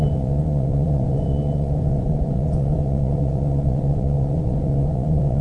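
Steady low hum inside a car's cabin, the sound of the car sitting still with its engine or fan running.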